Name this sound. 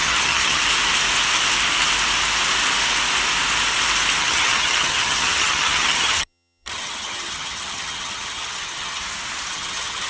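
rain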